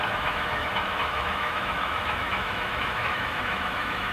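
HO scale model freight cars rolling past on track, with a steady whir from their wheels on the rails.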